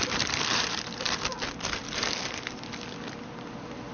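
Crinkling of a foil bag of Bluebird potato chips, with chips crackling as they are tipped out onto bread. The crackles are dense for about the first two seconds, then die down to a quieter rustle.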